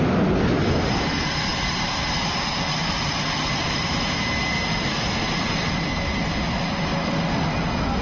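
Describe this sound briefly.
F/A-18 Super Hornet jet engines running on a carrier flight deck.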